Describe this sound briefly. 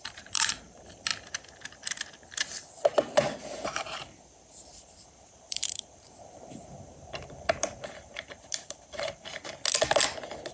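LEGO Technic plastic parts (gears, axles and bricks) handled and fitted together by hand: irregular sharp clicks and short rattles.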